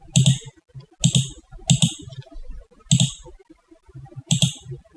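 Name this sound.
computer mouse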